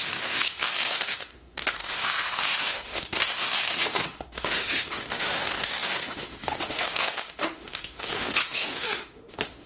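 Latex modelling balloon rubbing and squeaking against itself and the hands as its bubbles are twisted together, in three long stretches with short breaks, stopping about nine seconds in.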